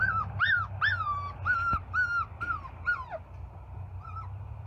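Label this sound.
puppy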